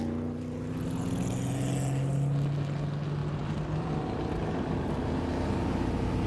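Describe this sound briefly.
A procession of vintage race cars and road vehicles driving past one after another at low speed. Their engines run and rev, pitch rising and falling as each car pulls away and the next arrives.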